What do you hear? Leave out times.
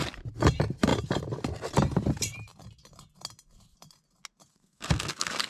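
Close rustling and crinkling of a plastic wrapper and of things being handled, with scattered clicks and knocks.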